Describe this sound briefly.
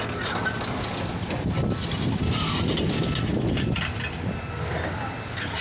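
Heavy diesel earthmoving machinery running.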